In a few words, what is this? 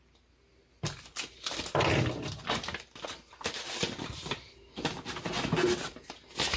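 plastic bag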